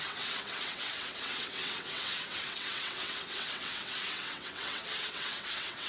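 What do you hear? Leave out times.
Eraser rubbing back and forth in many quick strokes, wiping the previous problem's working off the writing surface.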